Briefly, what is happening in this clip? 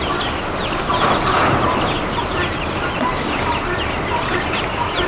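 A pen full of young poultry chicks peeping continuously, many short high falling cheeps at once.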